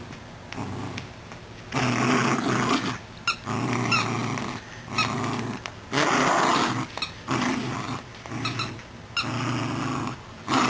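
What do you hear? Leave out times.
Miniature schnauzer play-growling in repeated uneven bursts while worrying a plush squirrel toy.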